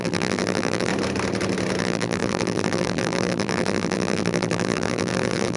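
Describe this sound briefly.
Supercharged nitromethane-burning big-block V8 of a nostalgia funny car, running loud.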